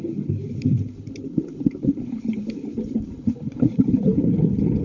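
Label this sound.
underwater noise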